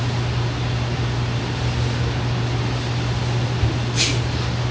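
A steady low hum under an even room hiss, with one short, sharp hiss about four seconds in.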